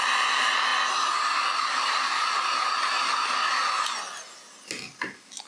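Heat gun blowing a steady rush of hot air with a low hum. About three and a half seconds in it is switched off and its fan winds down, the hum falling in pitch. A couple of light clicks follow.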